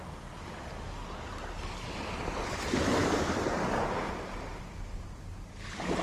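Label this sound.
ocean waves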